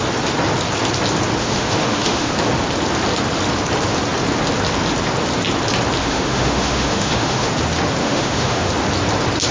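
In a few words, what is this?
rain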